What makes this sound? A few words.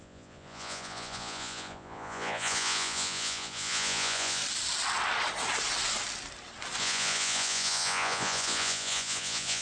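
scrubbing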